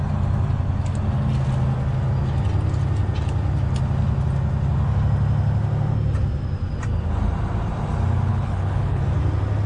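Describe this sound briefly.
Freightliner Classic XL semi-truck's diesel engine running at low speed as the truck rolls slowly through a turn, heard from inside the cab as a steady low drone whose pitch shifts slightly.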